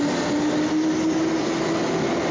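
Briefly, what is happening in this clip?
Electric commuter train pulling away from a station platform.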